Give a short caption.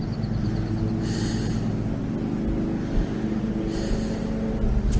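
Steady low drone of a distant engine, with faint high chirps and a rapid high trill coming and going over it.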